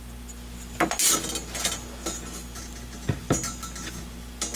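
Light scattered clinks and knocks as a sawn slice of mild steel bar is handled against a steel rule and set on a wooden bench, a few short taps spread over the seconds.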